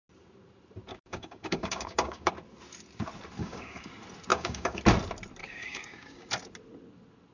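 Car keys jangling and clicking at the ignition, mixed with knocks and rustling as a driver settles into the seat, with one heavy thump about four and a half seconds in.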